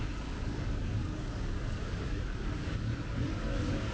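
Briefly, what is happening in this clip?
Steady low rumble of street traffic and vehicle engines.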